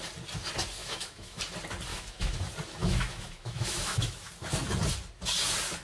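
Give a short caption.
Irregular thumps, knocks and scrapes from a boxed sofa and its cardboard packaging being moved and handled.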